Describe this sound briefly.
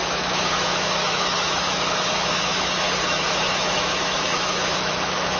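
Lucas swingblade sawmill's engine running steadily at an even pitch, with no change in speed.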